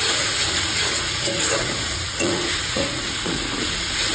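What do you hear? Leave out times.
Spice masala paste of onion, ginger, garlic and tomato sizzling in oil in a kadai while a metal spatula stirs and scrapes across the pan bottom.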